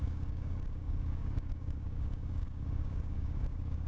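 Cruiser motorcycle engine running steadily at road speed, mixed with a heavy, even rumble of wind.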